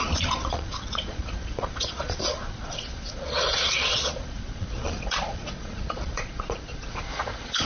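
Close-up mouth sounds of eating a saucy pork rib: biting and chewing, with scattered sharp wet clicks and a short breathy rush about three seconds in.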